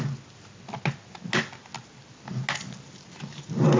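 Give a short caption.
Plastic pry tool working along the seam of a laptop's plastic bottom cover: a few sharp clicks as the cover's clips pop free.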